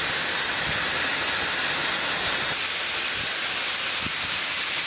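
Brushless (BLDC) hair dryers blowing on a head of hair: a steady rush of air, first a Dyson dryer and then an Agaro BLDC hair dryer, both at a similar, moderate noise level. A faint high whine in the airflow stops about three seconds in.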